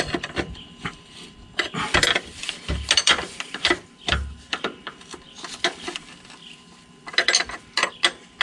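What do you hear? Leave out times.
A wrench working the adjuster nuts on a UTV transmission's shift cable end, giving sharp metallic ratcheting clicks in irregular clusters as the cable is adjusted at its bracket.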